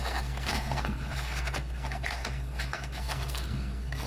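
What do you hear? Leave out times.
Cardstock box being handled and pressed into shape by hand: irregular taps, scrapes and paper rustles as the card panels rub and knock against each other and the cutting mat.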